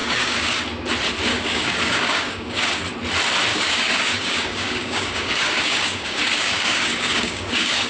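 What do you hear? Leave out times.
Large plastic courier bag crinkling and rustling continuously as it is handled and pulled open by hand.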